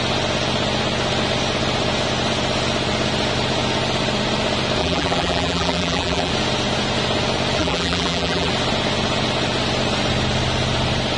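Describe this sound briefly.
Large bandsaw sawmill running steadily while its blade rips lengthwise through a durian-wood plank fed along the table.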